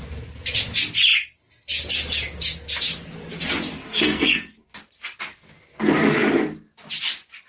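Budgerigars chirping and chattering in short, irregular bursts, with low rumbling from the phone being handled.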